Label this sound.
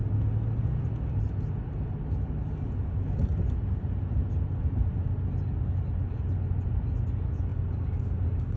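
car engine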